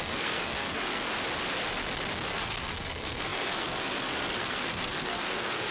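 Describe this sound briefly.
Loud, steady wind buffeting the microphone of a sailboat sailing hard, mixed with water rushing past the hull.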